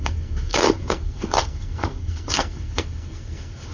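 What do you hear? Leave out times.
Packaging rustling and scraping as a tablet in a white protective wrap is slid out of its cardboard box.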